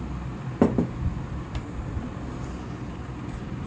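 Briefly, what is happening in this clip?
A spoon rapidly beating coffee for foam in a stainless steel tumbler, clinking fast against the metal in two long runs with a short pause between.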